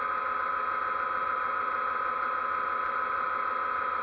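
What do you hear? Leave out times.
XK X380 quadcopter's motors and propellers hovering, a steady high whine.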